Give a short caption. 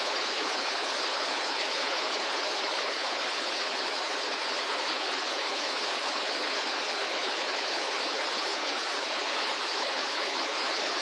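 Floodwater gushing in through a doorway and spreading across a house floor: a steady rushing of water.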